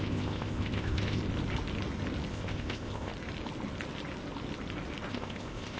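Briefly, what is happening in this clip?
Steady rain, with many separate drops ticking through an even hiss.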